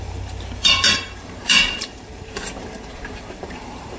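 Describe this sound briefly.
Kitchen tongs clinking against the stainless steel inner pot of an Instant Pot while lifting out chicken pieces: a few knocks, each with a short metallic ring.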